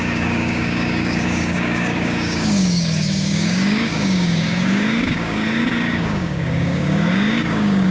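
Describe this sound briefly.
Duramax diesel engine in a pickup revving hard through a third-gear burnout, the rear tyres spinning on concrete.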